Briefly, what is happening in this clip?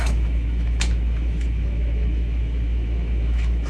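A Sphynx cat's paws scrabbling against a plastic laundry basket.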